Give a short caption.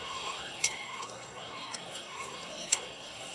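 Hand tools working a seized bolt on a Detroit Series 60 diesel's alternator bracket: scattered sharp metallic clinks, a few louder ones among them. Birds chirp faintly behind.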